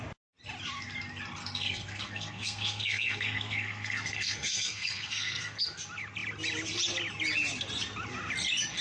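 Caged cockatiels and a budgerigar chattering: a busy stream of rapid high chirps with sharp squawks, starting about half a second in and getting busier after that.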